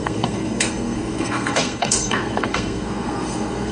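Irregular light clicks and taps from an audiometer's buttons and attenuator dial being worked as a test tone is set and presented, about ten in four seconds.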